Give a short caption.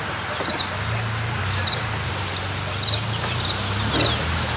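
Wooden coop pop door being unlatched and let down into a ramp.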